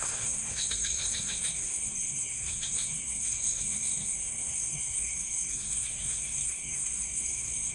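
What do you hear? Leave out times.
Night chorus of crickets and other insects: a steady high-pitched trill over a lower steady buzz.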